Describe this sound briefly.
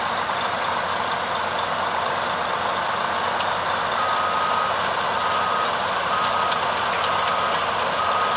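Heavy construction equipment running steadily.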